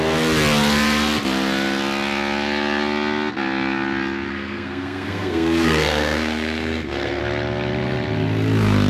barry sheene classic 2009 ... practice ... one point stereo mic to minidisk ...
Scarborough, UK, 23 May 2009